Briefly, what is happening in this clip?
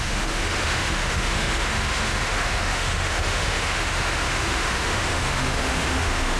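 Steady rain falling, an even hiss with a low rumble underneath.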